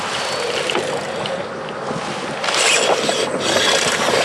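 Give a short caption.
Water sloshing and splashing around a kayak.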